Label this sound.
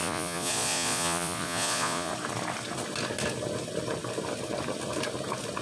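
boiling water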